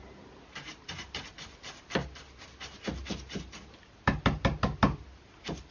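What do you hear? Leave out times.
A bristle paintbrush scrubbing the wet inside of a coffee machine's black plastic housing: bursts of fast scraping strokes with sharp clicks as the brush knocks against the plastic, stopping and starting in short pauses.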